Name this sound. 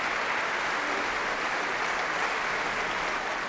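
applause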